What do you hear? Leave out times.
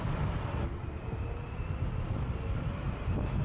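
Wind buffeting the microphone of an electric scooter in motion.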